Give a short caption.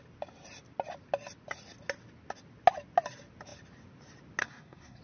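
A spatula scraping and tapping inside a coated camping cooking pot as cooked instant noodles are scraped out into a plastic bowl.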